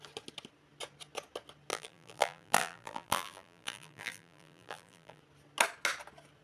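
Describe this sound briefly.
Small hard plastic toy-kitchen pieces clicking and clattering against each other as they are picked up, sorted and set down, in quick irregular taps with brief pauses.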